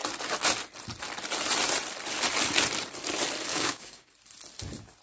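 Plastic courier mailer crinkling and rustling as it is cut open with scissors and pulled apart. The noise eases about four seconds in, leaving a few lighter rustles.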